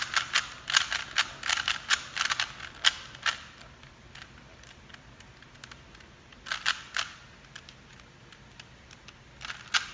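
Plastic Rubik's cube layers being turned by hand, clicking and clacking as they snap round. There is a fast run of turns for the first three and a half seconds or so, then a pause, a short cluster of turns about seven seconds in, and a few more near the end.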